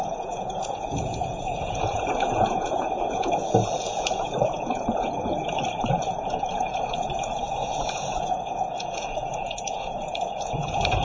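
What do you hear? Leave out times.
Underwater ambience on a coral reef: a steady hiss with scattered clicks.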